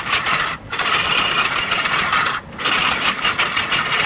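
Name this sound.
woodworking machine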